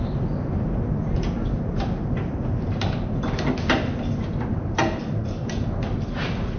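Irregular metal clinks and clanks of hand tools and parts as a VW Beetle engine is being disconnected for removal, several with a short ringing tail, over a steady low hum.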